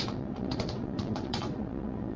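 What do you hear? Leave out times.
Typing on a computer keyboard: irregular runs of key clicks, with short pauses between bursts, over a steady low background hum.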